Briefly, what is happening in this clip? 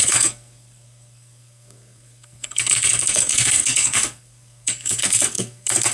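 Typing on a computer keyboard in several quick runs of keystrokes separated by pauses, ending in a few single key presses, over a steady low hum.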